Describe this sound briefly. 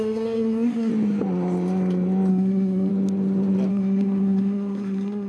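Rally car engines revving hard under full acceleration on a loose gravel stage.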